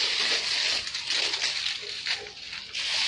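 Dry leaves crunching and rustling underfoot: a sharp knock about a third of half a second in, then continuous irregular crackling with a brief lull about two and a half seconds in.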